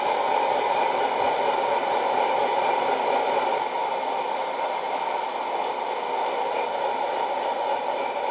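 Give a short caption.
Class 60 diesel locomotive sound from a Howes DCC sound file, played through a model's small EM1 and bass-enhanced speakers.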